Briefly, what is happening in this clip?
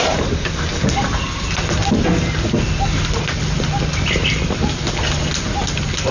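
Sausages frying quietly in a steel wok, with scattered light clicks of metal tongs against the pan.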